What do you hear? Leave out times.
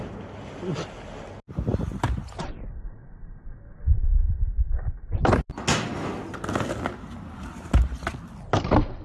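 Skateboard tricks: a series of sharp clacks and thumps as the board pops and lands on hard ground, with wheel noise between them.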